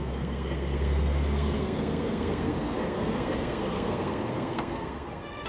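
Six-trailer ore road train passing close by: a deep engine rumble, loudest about one and a half seconds in, over the steady noise of its many wheels on the road, easing off near the end.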